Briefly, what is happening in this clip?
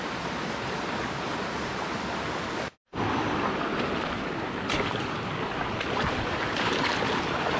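A rain-swollen forest stream in flash flood, rushing loudly over a fallen log.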